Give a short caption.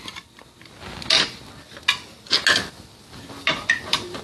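Marbles clicking and clattering along a plastic marble run track, in irregular bursts of sharp clicks.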